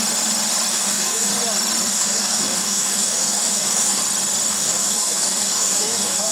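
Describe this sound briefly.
Feed extruder making floating pellets, running steadily under load: a continuous low hum with a loud steady hiss over it, unchanging throughout.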